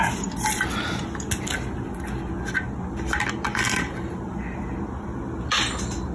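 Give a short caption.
Cap of a glass Jack Daniel's whiskey bottle being twisted and worked open by hand: a scatter of small clicks and scratches.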